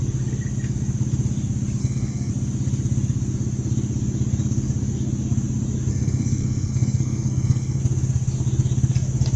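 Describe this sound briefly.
Engine of a tug towing a barge on the river: a steady low engine hum that grows steadily louder as it approaches.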